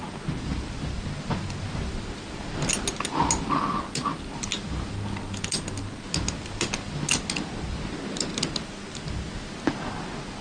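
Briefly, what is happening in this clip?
Metal pieces of a cast puzzle padlock clicking and tapping against each other as they are turned and slid in the hands. The clicks are light and irregular and come in small clusters.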